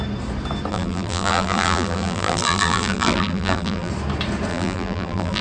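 Cardboard doll box and its packaging being handled: rustling, with a run of light clicks and taps about halfway through.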